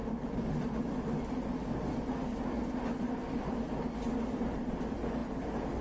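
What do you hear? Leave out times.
Inside an 81-760A 'Oka' metro car running between stations: a loud, steady rumble of wheels and running gear with a steady low hum, and light clicks now and then.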